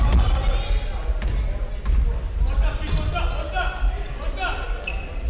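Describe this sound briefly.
Basketball game ambience in a large gym: a ball bouncing on the hardwood court again and again, with shouts and chatter from players and spectators echoing through the hall.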